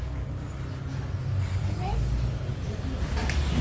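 Plastic toy building blocks being handled, with one sharp click about three and a half seconds in, over a steady low rumble.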